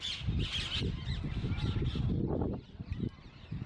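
A flock of birds perched in a bare tree, calling repeatedly in short high notes, over a low rumble that fades near the end.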